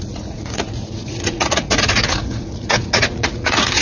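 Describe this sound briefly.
Knife slicing the leaf blade off a variegated banana leaf's midrib, the leaf tearing and rustling in several short strokes.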